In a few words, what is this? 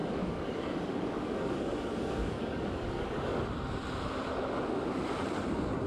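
surf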